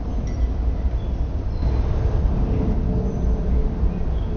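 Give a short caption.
Low, steady rumble of a distant approaching train, growing slightly louder, with faint high chirps of birds scattered through it.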